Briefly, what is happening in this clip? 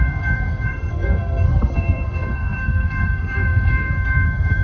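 Railroad crossing warning bell ringing steadily while an approaching BNSF diesel freight train rumbles closer.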